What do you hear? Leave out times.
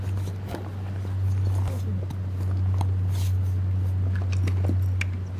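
Scattered small clicks, crackles and rustles over a steady low hum.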